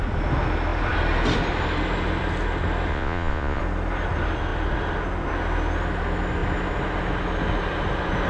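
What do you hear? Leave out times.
Diesel engine of a heavy rotator tow truck running steadily to drive the boom's hydraulics as it lifts a trailer, with a faint wavering high whine above the engine.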